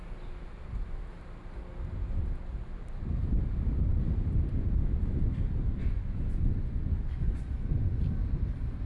中山區興亞里, Taipei City - walking on the Road
walking on the Road, Traffic Sound
Please turn up the volume a little. Binaural recordings, Sony PCM D100+ Soundman OKM II